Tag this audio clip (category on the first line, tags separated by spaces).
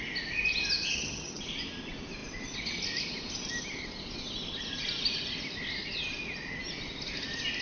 Soundscapes > Nature
alice-holt-forest modified-soundscape natural-soundscape nature